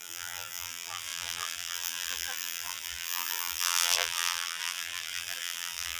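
Shallow river water splashing and trickling around people wading, with one louder splash about four seconds in.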